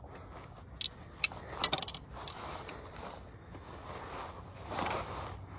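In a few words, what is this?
handling noise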